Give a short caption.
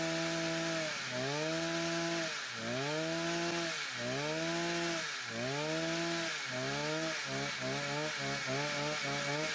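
Maruyama MB305SP 30cc two-stroke brush cutter engine running on the bench.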